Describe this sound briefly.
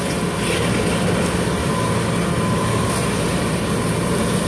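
JCB 3DX backhoe loader's diesel engine running steadily under working load while the backhoe digs, with a few sharp knocks.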